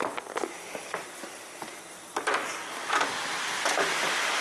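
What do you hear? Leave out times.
Light clicks and rattles of blind slats and a door handle being worked.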